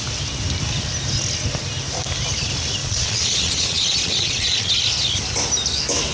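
A herd of wild boar rooting and feeding through a rubbish heap, with high chirping calls from about three seconds in and a few short sharp sounds near the end.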